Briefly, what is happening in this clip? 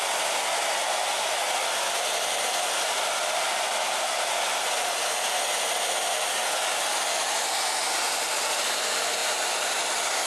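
Handheld hair dryer blowing steadily to dry fresh paint on a canvas.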